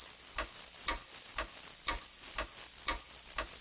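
Clock ticking evenly, about two ticks a second, over a steady high-pitched tone.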